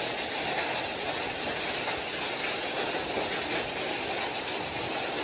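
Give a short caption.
Heavy rain pouring steadily onto a paved street, a dense, unbroken rushing noise.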